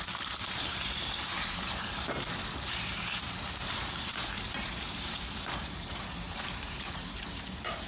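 Chicken and vegetables sizzling steadily in a frying pan just after a splash of water is added, being stirred with a spoon, with a few sharp knocks of the spoon against the pan.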